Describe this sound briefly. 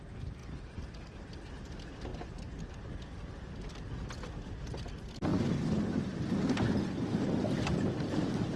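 Safari vehicle driving over a rough track: a steady low rumble with frequent small rattles and knocks.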